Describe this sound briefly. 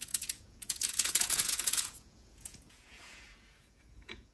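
Hand tools working leather at a bench: a sharp knock.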